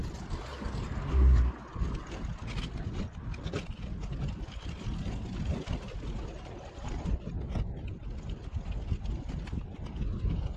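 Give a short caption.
Sped-up time-lapse audio of outdoor skating: a continuous rushing noise broken by many clicks and abrupt cuts.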